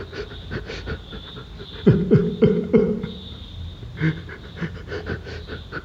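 A man sobbing: four short sobs in quick succession a little over one and a half seconds in, each falling in pitch.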